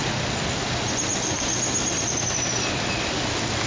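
A small songbird's trill: a fast, even run of high notes held for nearly two seconds, starting about a second in, faint over a quiet background hiss.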